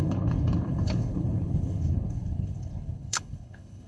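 Low, steady car rumble of engine and road noise heard inside the cabin, fading away near the end, with a single sharp click about three seconds in.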